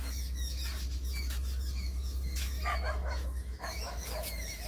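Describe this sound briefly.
Steady low wind rumble on the microphone.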